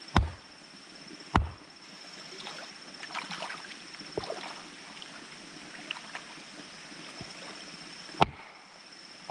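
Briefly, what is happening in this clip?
Heavy wooden mallet pounding a wooden stake into a muddy pond bed.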